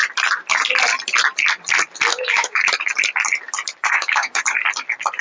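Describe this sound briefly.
Audience applauding, with many separate hand claps and a few voices mixed in.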